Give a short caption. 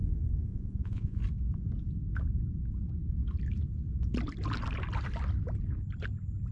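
Kayak paddle strokes: the blades dipping and splashing.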